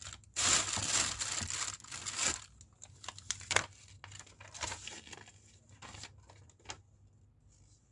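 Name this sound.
plastic bag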